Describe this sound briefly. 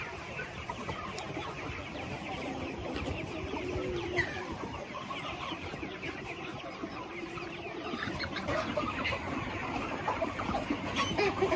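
A flock of young chickens clucking and calling over one another in a steady chatter.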